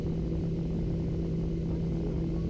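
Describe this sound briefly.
Boeing 737-800's CFM56-7B jet engines running at taxi idle, heard inside the cabin near the wing: a loud, steady drone with a constant low hum that does not change.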